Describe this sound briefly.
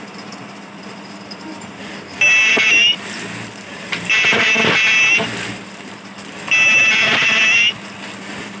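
Ultrasonic sealing machine working a non-woven tissue bag panel.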